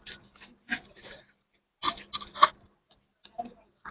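Eating sounds: quiet, irregular clicks and smacks of chewing and handling food, in small clusters about a second apart.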